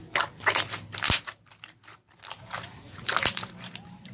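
Slime being stretched and squeezed by hand, giving short crackling pops as air pockets burst: a cluster in the first second and a half with the sharpest pop just after one second, then another cluster around three and a half seconds.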